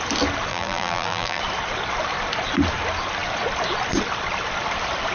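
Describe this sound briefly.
Plastic building bricks clicking and knocking against each other and the table now and then, about a dozen sharp clicks at irregular intervals over a steady hiss.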